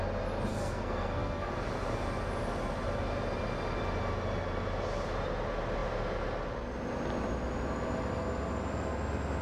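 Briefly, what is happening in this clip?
A passenger train passing close by, with loud, continuous wheel-on-rail noise and a low rumble.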